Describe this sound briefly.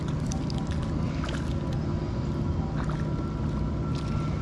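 An engine running steadily with a low hum and a thin steady whine above it.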